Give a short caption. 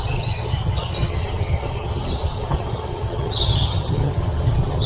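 Outdoor rural ambience.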